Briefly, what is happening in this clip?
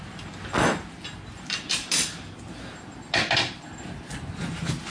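Scattered sharp metal clinks and clanks of hand tools being handled and knocked against metal while working on an ATV's rear wheel, about seven in all.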